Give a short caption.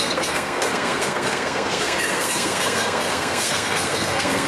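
VIA Rail passenger train backing slowly through station trackwork.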